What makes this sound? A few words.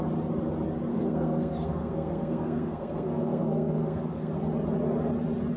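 machine hum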